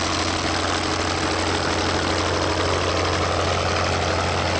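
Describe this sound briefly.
Hawker Sea Fury's 18-cylinder radial engine running steadily at low power with the propeller turning.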